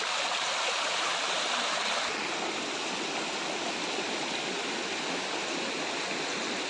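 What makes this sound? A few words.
waterfall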